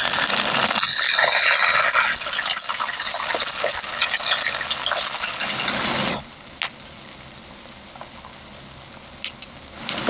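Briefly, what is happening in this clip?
Grated potato pancake batter sizzling in hot vegetable oil in a frying pan as it is spooned in and spread with a wooden spoon.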